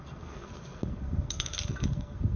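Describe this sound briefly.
A silicone spatula stirs thick pumpkin loaf batter in a glass bowl.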